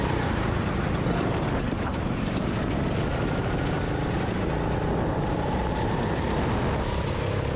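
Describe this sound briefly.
Go-kart engine running under load through a lap, its pitch rising and falling again and again with the throttle through the corners.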